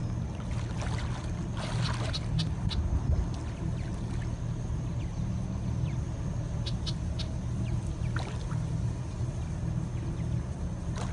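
Small splashes and sloshes of water from a person struggling underwater while hand-fishing for a catfish, over a steady low rumble. Two sharp knocks come about three seconds in.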